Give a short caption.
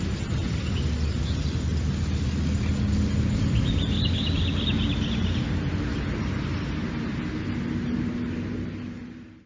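Outdoor ambience in an open grass field.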